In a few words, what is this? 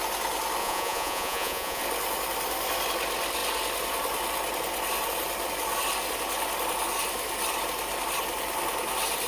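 belt sander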